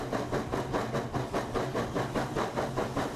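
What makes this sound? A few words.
steam locomotive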